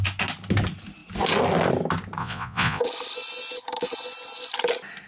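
Metal screwdriver bits clicking and rattling as one is picked and fitted, then a Bosch cordless screwdriver runs for about two seconds, with a short break partway through, backing out a screw that holds the battery pack's end plate. A few more clicks near the end.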